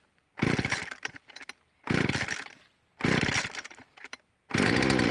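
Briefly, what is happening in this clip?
Husqvarna two-stroke chainsaw being pull-started cold on full choke: about six short cranking bursts as the starter cord is yanked.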